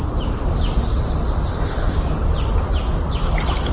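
Outdoor ambience of a steady high insect drone with a bird repeating a short falling chirp about three times a second, pausing briefly in the middle, over a low rumble.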